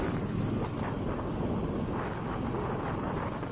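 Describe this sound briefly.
Motorcycle riding along a road: steady engine and road noise mixed with wind rushing over the microphone.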